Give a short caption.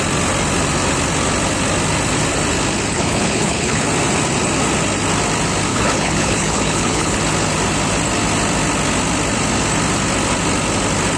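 Combine harvester running steadily while cutting a crop: a continuous engine drone mixed with the noise of the header reel and cutter bar working through the stalks.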